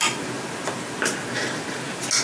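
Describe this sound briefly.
About a dozen short, sharp clicks or snaps at irregular intervals.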